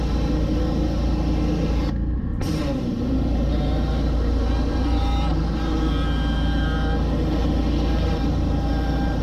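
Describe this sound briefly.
Gas-engine pressure washer running steadily under load, a constant engine drone with spray noise over it.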